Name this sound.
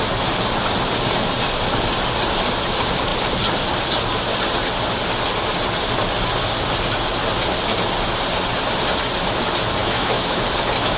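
rain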